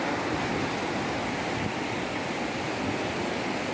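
Tidal river water rushing steadily through a sluice-gate opening and churning into whitewater below. The gate leaf has failed to close, so the high tide pours through, driven by a large difference in water level across the gate.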